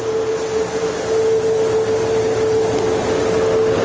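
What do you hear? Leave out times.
Steady machinery and ventilation noise below decks in a cable-laying ship's steel interior, with a constant droning hum tone.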